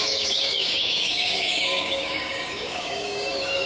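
Background ambience of small birds chirping, many short rising and falling chirps, growing fainter over the few seconds.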